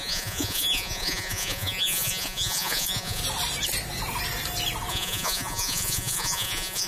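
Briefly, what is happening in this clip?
Small birds chirping.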